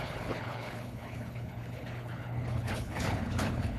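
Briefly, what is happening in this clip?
Electric garage door opener running as a sectional garage door rolls down: a steady motor hum with clicking and rattling from the door panels and rollers.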